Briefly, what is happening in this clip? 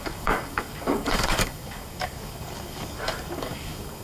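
Hushed study room with a few short, sharp clicks and taps.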